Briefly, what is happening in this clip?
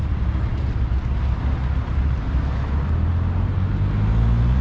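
Street traffic with a motor vehicle's engine running.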